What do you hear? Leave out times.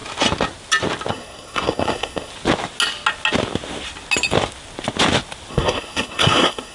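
Footsteps crunching in snow and camp gear being handled while a tent is taken down.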